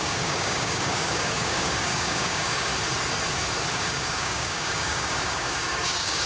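Christ GENIUS C160 gantry car wash running: a steady low rumble of machinery under an even hiss. A short burst of louder hiss comes near the end.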